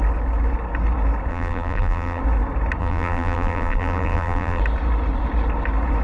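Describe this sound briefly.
Steady wind rumble on a bicycle-mounted GoPro's microphone, with the noise of the bike rolling over a paved trail. Faint ticks repeat regularly throughout.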